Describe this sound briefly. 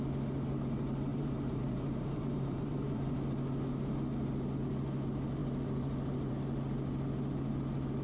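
Helicopter in flight: a loud, steady drone of engine and rotors, with a strong constant low hum that stays level throughout.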